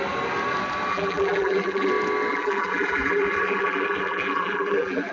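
A model Santa Fe 3755 steam locomotive's sound system blows one long chime steam whistle, several notes held together for about five seconds. Under it runs the steady noise of the train running on three-rail track.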